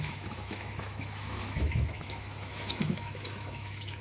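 Goldfish aquarium's filter running: faint water trickling over a low steady hum, with a few small clicks.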